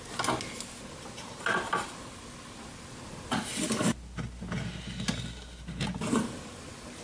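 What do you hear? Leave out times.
Steel needle-nose pliers clicking and scraping against the pressed-steel body of a vintage Tonka toy truck as its metal tabs are pried and bent, with scattered taps and rubs of small metal parts.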